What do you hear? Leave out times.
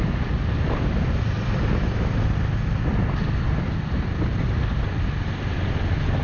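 Bristol 250 Classic motorcycle engine running steadily under way, with road and wind noise on the microphone.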